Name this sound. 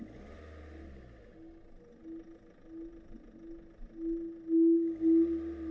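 car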